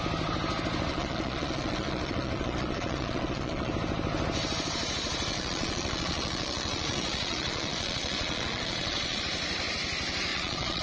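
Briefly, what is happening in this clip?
Engine-driven homemade circular saw bench running steadily.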